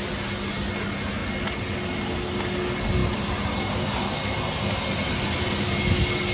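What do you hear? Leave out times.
Car-wash machinery running steadily.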